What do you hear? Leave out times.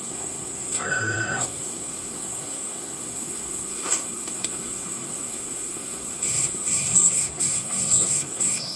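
Stepper motors of a CNC-converted 9x20 benchtop lathe whining as the carriage and cross slide are moved, a set of steady high tones that change pitch several times.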